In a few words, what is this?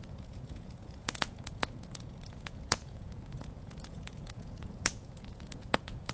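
campfire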